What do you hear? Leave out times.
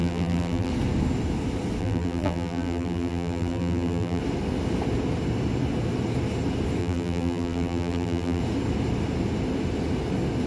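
International MV garbage truck's diesel engine idling steadily, a constant low rumble, with a faint tick or two.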